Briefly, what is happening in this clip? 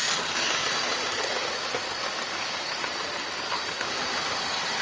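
Model railway train running on its track, a steady mechanical running sound of motor and wheels.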